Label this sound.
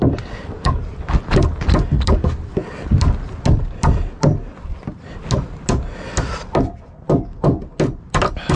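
hammer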